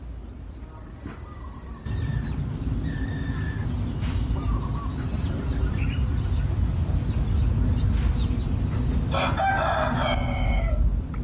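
A rooster crows once, a little after nine seconds in, loud and about a second long, over scattered chirps of small birds.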